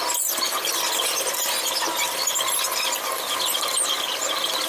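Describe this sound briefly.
Scattered light clicks and taps of a laptop's plastic bottom cover being handled and fitted back on.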